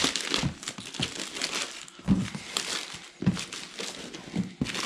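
Plastic box wrap crinkling and crackling as it is handled and crumpled, irregular, with a few soft thuds.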